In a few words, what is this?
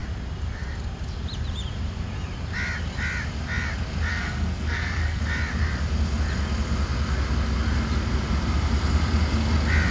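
train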